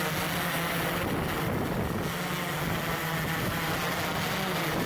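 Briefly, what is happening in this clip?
Multirotor drone's electric motors and propellers humming steadily, heard up close from the camera carried on the drone.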